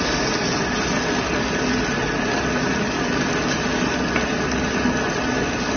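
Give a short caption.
Chicken pieces and tomato sauce sizzling in a nonstick frying pan while a wooden spatula stirs them.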